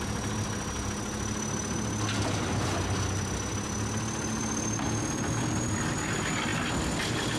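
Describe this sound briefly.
McNeilus automated side-loader garbage truck running at the curb while its robotic arm lifts and empties a recycling cart.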